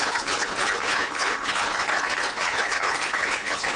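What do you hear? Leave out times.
Audience applauding, many hands clapping.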